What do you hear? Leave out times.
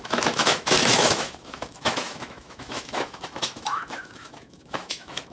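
Plastic and paper grocery bags rustling and crinkling in several long bursts as food and a live crab are unpacked, with scattered clicks of metal tongs. A few short stifled vocal squeaks come in between the bursts.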